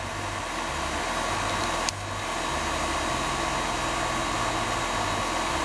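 Outdoor air-conditioner condensing unit running, with the steady whir of its condenser fan and compressor under load. One sharp click comes about two seconds in.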